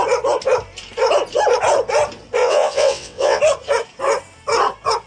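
Dogs in shelter kennel runs barking repeatedly and fast, about three barks a second with short gaps between.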